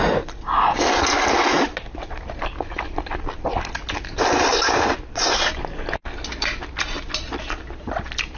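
Slurping of luosifen rice noodles with broth, two long slurps about a second in and again about four and a half seconds in, with wet chewing and mouth clicks between them.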